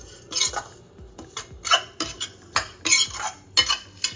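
A spatula stirring and scraping seeds (pumpkin, flax, white sesame) around a stainless steel kadhai, in quick, uneven strokes about two a second.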